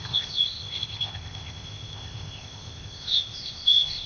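Small birds chirping faintly in short, quick falling notes, in a run near the start and another near the end, over a faint steady low hum.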